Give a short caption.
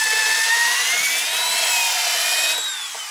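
Corded electric drill boring a hole into a wooden door header.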